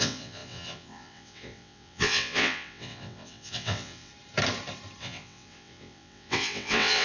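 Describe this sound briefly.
Power Mac G4 Sawtooth's RAM modules being pulled out.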